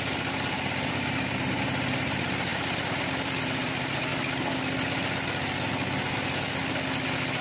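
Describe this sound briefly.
Band saw mill running steadily, its drive giving a low, even drone while the blade saws through a large log.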